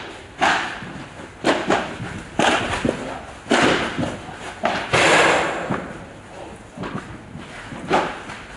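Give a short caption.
Padel rally.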